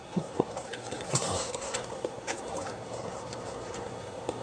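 A person chewing food close to the microphone, with many scattered short mouth clicks, over a faint steady hum.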